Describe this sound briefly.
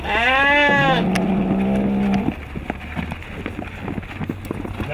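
Sheep bleating.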